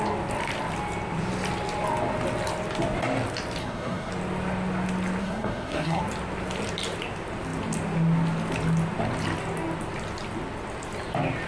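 A hand squeezing and kneading raw chicken pieces in a wet egg, cornflour and chilli-powder marinade on a stainless steel plate: faint wet squelching and dripping. Two sharper knocks come through, one about three seconds in and one near the end.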